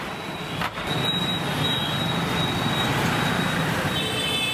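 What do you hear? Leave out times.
Road traffic at a city junction: cars, motorbikes and a truck driving past, with short vehicle horn toots sounding now and then.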